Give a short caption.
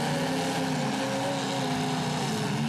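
Engines of demolition derby cars revving up and down continuously as the cars push and ram each other, with more than one engine running at once.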